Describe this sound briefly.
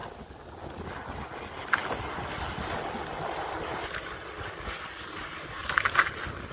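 Bicycle rolling along the planks of a floating wooden dock: a steady rolling noise with occasional clunks and rattles as it crosses board joints.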